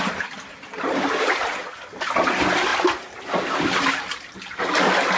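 A person wading through water in a flooded mine passage: a slosh and surge of water with each stride, about one a second.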